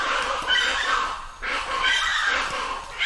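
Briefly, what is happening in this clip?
Plain chachalaca calling.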